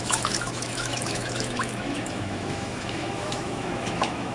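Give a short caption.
Melted candle wax dripping and being stirred in metal dipping vats, with a few short light clicks, over a steady low hum.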